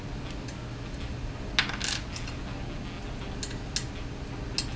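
Light metallic clinks and ticks of small screws and a hex key being handled against a steel linear rail and aluminium frame extrusion, scattered and irregular, with a louder pair of clinks about one and a half to two seconds in, over a steady low hum.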